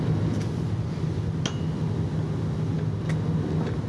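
Steady low room hum with no speech, broken by a few small clicks, the clearest a light clink about one and a half seconds in.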